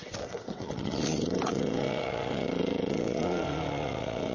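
Generac portable inverter generator being started: a brief clatter, then its small engine catches with a sharp crack and runs, its speed surging up and down.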